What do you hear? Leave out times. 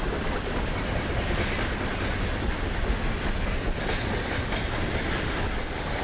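Mixed freight cars of a Canadian National train rolling past with steady wheel-on-rail noise, and strong gusting wind buffeting the microphone.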